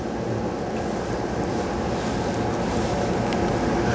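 Steady low hum of room noise, such as ventilation, with no change through the pause.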